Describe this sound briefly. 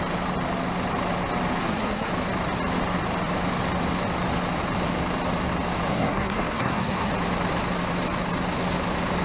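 Diesel coach engines idling at close range, a steady, even noise with a constant low hum.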